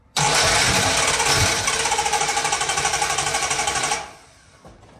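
The 1968 Dodge Dart's starter cranking the engine in a fast, even rhythm for about four seconds without it catching. It starts suddenly and cuts off.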